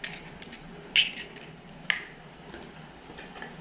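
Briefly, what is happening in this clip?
Eggs being cracked and dropped into a stainless-steel mixer-grinder jar: scattered light taps and clinks of shell and hands against the steel.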